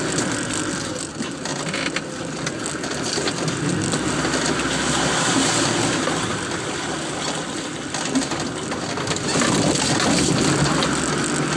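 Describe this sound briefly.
Land Rover Defender engine running at low speed as it crawls over rough off-road track, with the body and fittings rattling and knocking over the bumps, heard from inside the cab.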